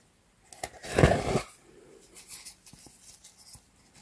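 Waxed thread pulled out of a slit and drawn across a foam kumihimo braiding disk: a short, soft scratchy rasp about a second in, followed by faint rustles and light ticks as fingers handle the disk and threads.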